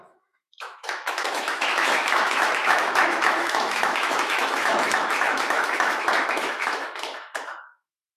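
Audience applauding: many hands clapping together, starting about a second in and dying away just before the end.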